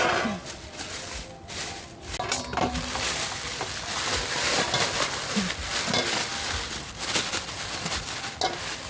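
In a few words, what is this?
water splashing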